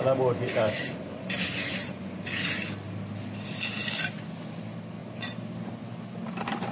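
Steel trowel scraping and smoothing wet concrete along the edge of a brick paver border, in about five short strokes roughly a second apart, then quieter.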